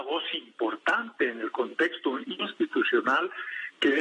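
Only speech: a man talking in Spanish over a telephone line, the voice narrow and thin.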